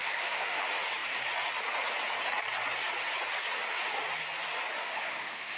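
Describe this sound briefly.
Landslide of wet mud and debris pouring down a hillside, making a steady, hissing rush without breaks.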